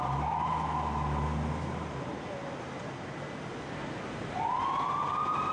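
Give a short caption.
Fire engine siren on a 2007 Spartan Gladiator/Smeal pumper responding in traffic.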